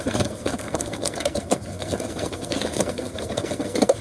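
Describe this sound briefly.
Hand screwdriver tightening the mounting screws of a Leviton Decora Edge light switch: a run of small irregular metal clicks and scrapes, with a few sharper clicks.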